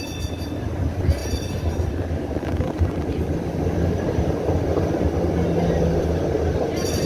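Moving streetcar heard from inside the car: a steady low rumble of the wheels and running gear on the rails. Short high-pitched tones come in right at the start, about a second in, and again near the end.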